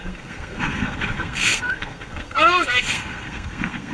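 Indistinct voices with a short, higher-pitched call about two and a half seconds in, over light wind noise on the microphone.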